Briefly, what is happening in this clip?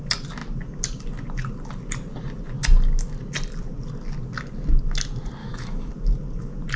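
A person biting and chewing fried chicken up close, the crisp breading crunching in many short, irregular clicks.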